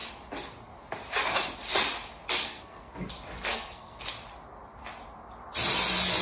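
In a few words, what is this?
aerosol spray can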